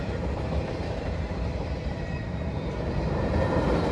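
Freight train cars rolling past: a steady rumble of steel wheels on the rails, growing a little louder near the end.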